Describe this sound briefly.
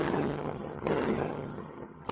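Winda 'Angry Pandas' 500-gram fireworks cake firing its shots in sequence.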